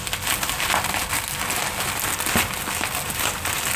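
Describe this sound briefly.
Thin plastic courier mailer bag crinkling and rustling as hands grip and turn it over, in irregular crackles with a few louder crunches.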